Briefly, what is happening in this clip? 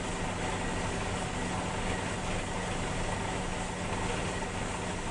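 Paint spray gun hissing steadily as it coats the vase, over a steady machine hum.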